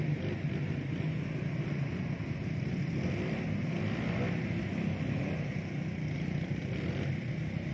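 Engines of several small ATVs (quad bikes) running steadily as they ride around close by, swelling slightly midway.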